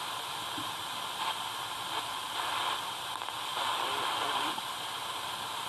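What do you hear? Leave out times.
Static hissing steadily from a Tecsun DR-920C portable radio's speaker as it is tuned up the medium wave band, swelling briefly a few times. The reception is poor.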